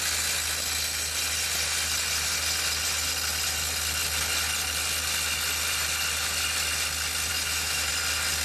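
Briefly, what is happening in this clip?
Skid steer engine running steadily while its hydraulic drill mast bores a 41 mm hole into reinforced concrete, under a broad grinding noise.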